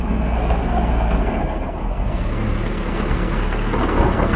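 Backhoe loader's diesel engine running steadily with a low hum while the machine works; its low note shifts about one and a half seconds in.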